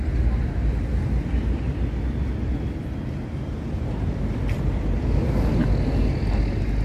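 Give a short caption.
Wind buffeting the microphone, a steady rumble with a few faint clicks.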